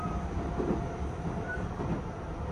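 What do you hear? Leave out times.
Running noise heard from inside a Tobu 10000-series-family electric commuter train at speed.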